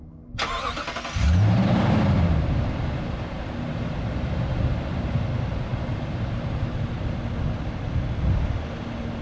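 Toyota Tundra's V8 remote-started from the key fob. The starter cranks for about a second, then the engine catches with a brief rev that rises and falls back, and it settles into a steady idle.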